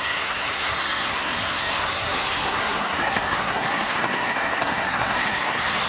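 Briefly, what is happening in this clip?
Amtrak Acela Express electric trainset passing close at speed: a steady rush of wheels on rail and air.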